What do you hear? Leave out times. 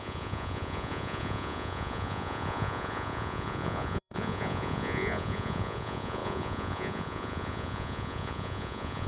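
Street traffic: vehicle engines running and cars passing, with voices in the background.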